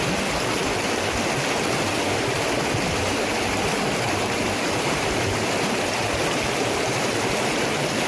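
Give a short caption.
Shallow river running over rocks and stones: a steady rush of water.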